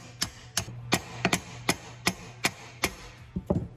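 A small brass hammer tapping a control rod lever arm onto its shaft on a Ford Model A steering column: about a dozen light metal-on-metal strikes, roughly three a second, stopping near the end.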